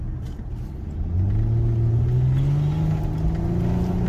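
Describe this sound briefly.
Car interior while driving, with a steady low engine and road rumble.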